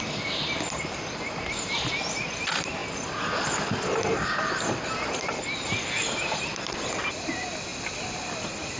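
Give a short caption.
Meadow ambience of insects trilling steadily.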